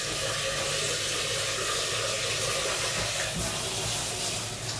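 Espresso machine running: a steady hiss of water and steam over the low hum of its pump.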